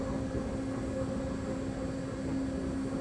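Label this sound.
hydraulic test rig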